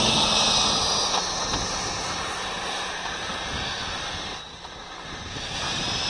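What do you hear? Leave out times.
High-pitched whine of a 105mm electric ducted fan in an RC J-10 jet, run on an 8S pack, at high throttle on its takeoff roll.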